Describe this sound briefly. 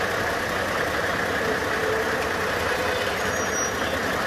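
Diesel locomotive CFL 1604, a 1955 NOHAB with a two-stroke V16 engine, running steadily as it slowly manoeuvres toward the listener.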